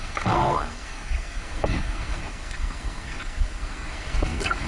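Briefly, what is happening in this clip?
Low rumble of moving water and wind on the microphone.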